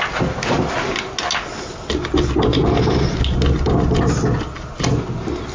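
Small clicks, creaks and scraping of wood and metal as a broken hex-head screw is worked loose from a wooden bowl blank and pulled out with pliers, busiest in the middle.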